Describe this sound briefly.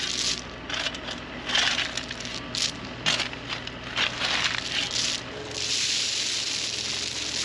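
Crushed rock pouring and rattling out of a tractor's front-loader bucket in several dumps, over the tractor's running engine.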